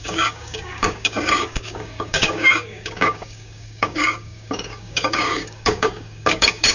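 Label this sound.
ladle stirring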